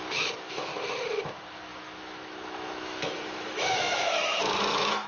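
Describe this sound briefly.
Cordless drill-driver running screws through plywood into timber battens, in four bursts, each winding up and stopping. A steady hum of building-site noise runs underneath.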